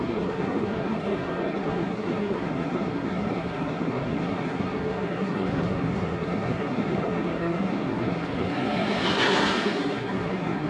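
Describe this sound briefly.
Steady engine and road noise from inside a moving van, as heard on a film soundtrack.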